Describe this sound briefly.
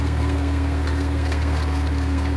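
Tractor engine running steadily under the load of a towed haymaking implement.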